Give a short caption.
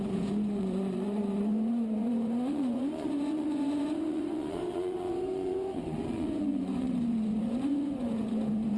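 On-board sound of a dwarf car's four-cylinder motorcycle engine at race speed on a dirt oval.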